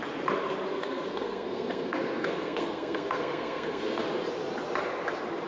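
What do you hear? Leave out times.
Table tennis ball clicking off rubber paddles and the table in a rally.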